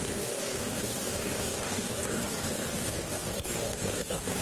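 1911 Model T Ford engine, newly restarted, running loudly on a workshop stand, with a few brief stumbles in the last second or so. It is a worn engine, smoking heavily, which the restorers mean to rebore.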